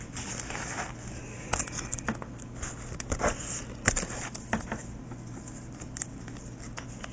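Plastic binder sleeve pages and trading cards being handled, with irregular soft clicks, taps and crinkles as pages are turned and cards slid in and out.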